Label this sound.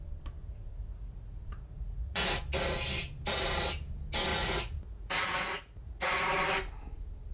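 air blow gun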